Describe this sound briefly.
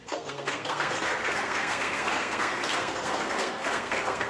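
A group of people clapping.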